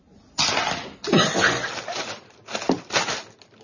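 Plastic shopping bag rustling and crinkling in irregular bursts as hands rummage through it, starting about half a second in.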